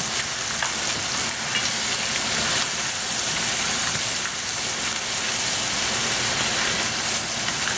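Rock crab claws frying in hot oil with garlic, ginger and onion, a steady sizzle as they are stirred with a spatula to brown them. A few light clicks come through as the claws and spatula knock against the pan.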